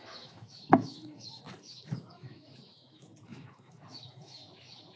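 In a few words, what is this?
cooking pot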